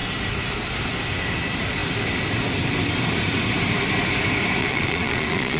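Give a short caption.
PKP Intercity passenger coaches rolling past as the train pulls out, a steady rush of wheel and rail noise with a high whine.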